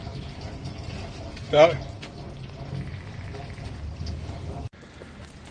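A single short vocal exclamation about two seconds in, over a low steady outdoor rumble. The background drops abruptly at a cut near five seconds.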